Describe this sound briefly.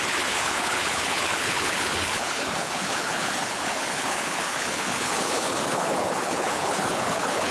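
Range Rover Sport wading through deep, muddy water: a steady rush and splash of water pushed aside by the vehicle.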